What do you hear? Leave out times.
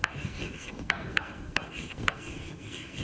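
Chalk writing on a chalkboard: scratchy strokes with about seven sharp, irregular taps as the chalk strikes the board.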